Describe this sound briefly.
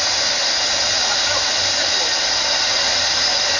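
Steady, loud hiss of escaping steam from the Ffestiniog Railway double Fairlie locomotive Merddin Emrys.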